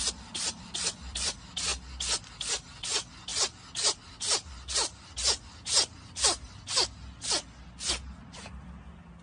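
A cat sneezing over and over in a long fit, about two sharp sneezes a second, about twenty in all, stopping about a second before the end.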